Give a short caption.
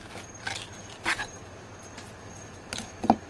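Scattered rubbing, scraping and clicking noises over a faint steady high-pitched tone.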